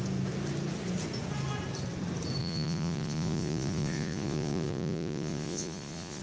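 Street noise: a steady low rumble of traffic, with a frying hiss from food on a flat iron griddle. The rumble eases a little near the end.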